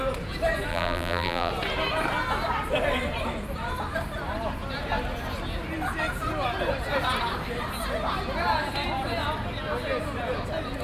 Taipei Cinema Park - Plaza
Students and people on the square, Chatting and rest of the public, Group of young people are practicing skateboard and dance, Binaural recordings, Sony PCM D50 + Soundman OKM II